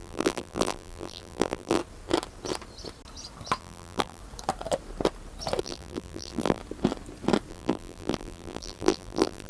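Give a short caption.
Lumps of white chalk being bitten and chewed: a fast, loud run of crunches.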